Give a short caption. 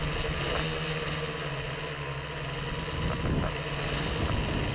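Quadcopter's electric motors and propellers running steadily in flight, heard from the camera mounted on the drone itself.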